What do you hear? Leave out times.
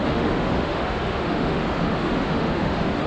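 Fast river water rushing through white-water rapids, a steady, even noise with no breaks.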